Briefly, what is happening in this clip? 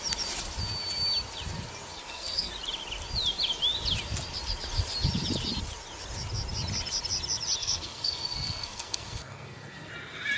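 Small birds singing in short chirps and rapid trills, over low rustling and soft thumps.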